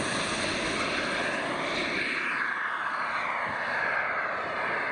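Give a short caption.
Radio-controlled model jet's turbine engine running at high power through a take-off and climb-out.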